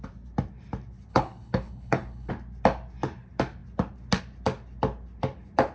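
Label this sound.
tapping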